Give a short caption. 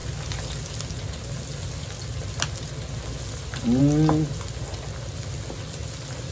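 Crappie fillets frying in shallow oil in a disc-blade wok, a steady sizzle.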